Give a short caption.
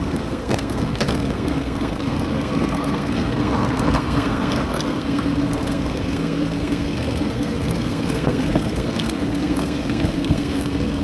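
Bicycle riding over a paved sidewalk, heard from a handlebar-mounted phone: a steady rolling rumble and hum, with frequent small rattles and knocks as the bike goes over bumps.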